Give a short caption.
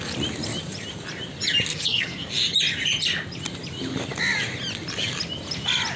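Small birds chirping in the background.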